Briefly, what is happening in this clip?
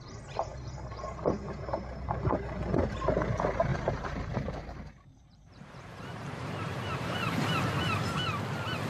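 Mahindra Scorpio SUV driving over a rocky dirt track, loose stones cracking and knocking under its tyres over a low engine rumble. After a brief drop-out, a steady outdoor background with a bird calling in quick, repeated chirps.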